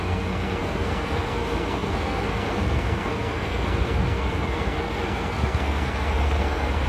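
Parked fire truck's engine idling: a steady low rumble with a faint constant hum, over general street noise.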